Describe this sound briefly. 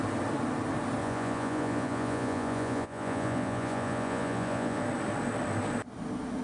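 Gas cylinder shot blasting machine running: motor hum under a dense, steady hiss and rattle of abrasive shot blasting the cylinders.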